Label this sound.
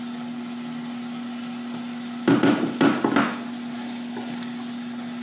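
cookware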